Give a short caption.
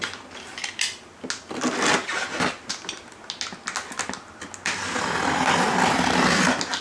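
A cardboard box being handled and opened by hand: scraping, rustling and knocks of cardboard.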